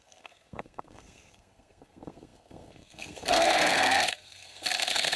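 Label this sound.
airsoft gun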